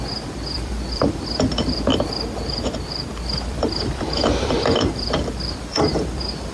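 A cricket chirping steadily, two to three high chirps a second, under scattered light clicks and knocks of engine parts being handled on the bench. The sharpest click comes about five and a half seconds in.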